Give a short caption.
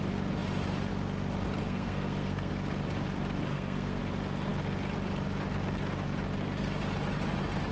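John Deere 420 garden tractor's engine running steadily while the tractor pushes snow with its front plow blade.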